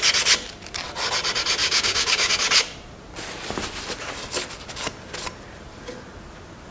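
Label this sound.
hand filing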